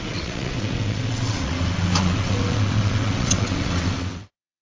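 Car engine and road hum heard from inside the cabin as the car rolls slowly up to a drive-through window, a low steady hum that grows louder about a second in. The sound cuts off suddenly just before the end.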